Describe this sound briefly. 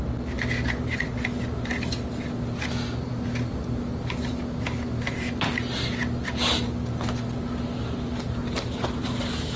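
Scattered rustling, scraping and tapping as adhesive-backed foam strip is peeled and pressed along the edge of a sheet-metal fan shroud, over a steady low hum.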